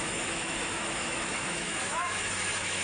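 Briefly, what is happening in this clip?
Scene sound of a warehouse fire at night: a dense, steady rushing noise.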